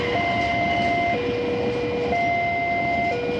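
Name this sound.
level crossing signal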